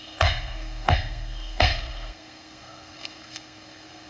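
A thin wooden stake being struck three times, about two-thirds of a second apart, to drive it a short way into clay ground.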